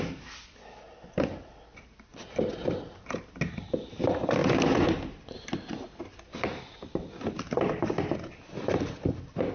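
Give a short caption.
Plastic air filter housing of a Renault Megane 4 1.5 dCi being handled: a series of clicks and knocks as the lid is unclipped and the panel filter is lifted out and set back into the box.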